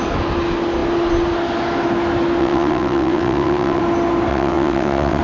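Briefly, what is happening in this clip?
Loud, steady machinery noise with a constant hum.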